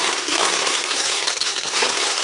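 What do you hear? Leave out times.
Small single-serve Cheetos snack bags crinkling as hands rummage through and lift them from a box. The crinkling comes in long runs broken by a few short pauses.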